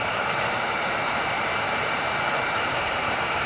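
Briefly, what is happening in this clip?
Handheld electric heat gun switched on and blowing steadily: an even rush of hot air with a faint high whine. It is warming the plastic of a toy helicopter to loosen a tightly tabbed part.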